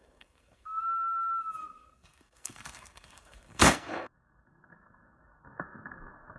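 A single steady whistle note about half a second in, then rustling in the brush and one loud shotgun shot about three and a half seconds in, fired at a woodcock flushing from cover, with a short echo.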